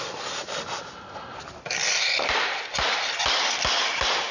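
Vinyl flooring plank scraping and rubbing against the subfloor and the neighbouring plank as it is angled and slid into the tongue-and-groove joint. In the second half the scraping gets louder, with a run of sharp knocks as the plank is worked down into the locking joint.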